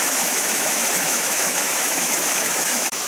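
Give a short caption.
A rocky stream rushing and splashing over stones, a steady flow of water.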